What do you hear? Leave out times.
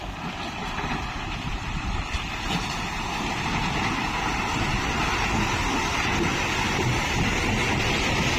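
Diesel lorry engines running at low speed as heavy trucks crawl through water-filled potholes, with a steady rumble and road noise.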